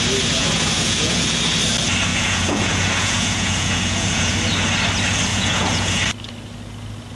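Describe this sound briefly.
A loud, steady hissing noise.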